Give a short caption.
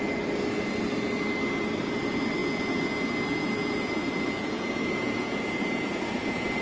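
Hoover SteamVac Dual V carpet cleaner running steadily while extracting a rug, its suction motor giving a loud, even rush with a steady high whine.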